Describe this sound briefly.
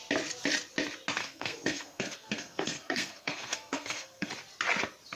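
Scraping and knocking on a plastic mixing bowl as cake batter is emptied from it into a round cake pan.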